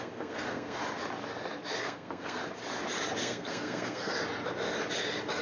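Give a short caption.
A person breathing heavily, in a series of uneven, noisy breaths.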